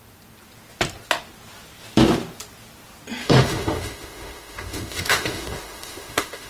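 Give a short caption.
A few knocks and clicks as a plastic pouring pitcher is handled and set down on the work table.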